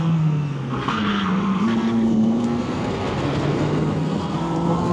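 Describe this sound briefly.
Suzuki Swift rally car driven hard, its engine revving up and dropping back again and again through gear changes and lifts for corners, with tyres squealing on the turns.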